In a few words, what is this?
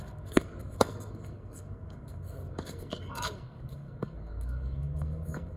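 tennis ball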